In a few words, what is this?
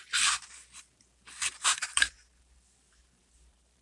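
clicks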